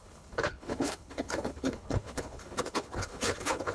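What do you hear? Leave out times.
Handling sounds from a Racal-Dana 1991 universal counter as its outer case is worked off.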